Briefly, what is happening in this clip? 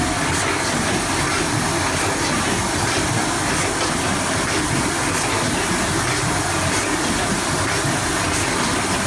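Automatic triangle nylon-mesh tea-bag packing machine running with its inclined bucket elevator: a steady mechanical clatter of many quick clicks over a constant hiss.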